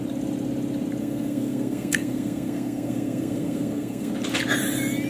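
A steady low hum with a faint click about two seconds in and a short breath or sniff near the end.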